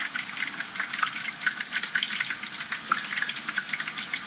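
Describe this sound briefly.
Whole dorado fish deep-frying in a pan of hot oil: steady sizzling with dense, fine crackling and popping.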